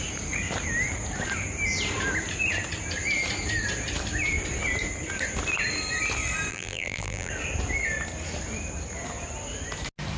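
Birds calling over a steady, high-pitched insect whine: a short gliding call repeats about twice a second. Both stop abruptly about nine and a half seconds in.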